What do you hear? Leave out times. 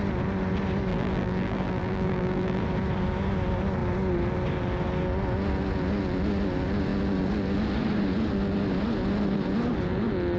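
Formula 2500 racing hydroplane's engine running hard at a steady high speed, heard from on board, with rushing wind and water noise. The engine pitch wavers slightly as the boat rides the chop.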